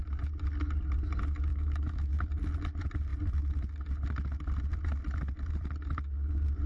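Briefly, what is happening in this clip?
Wind noise on a GoPro Hero 3's microphone as a mountain bike rolls fast down a dirt singletrack, with the bike rattling and clattering over bumps throughout.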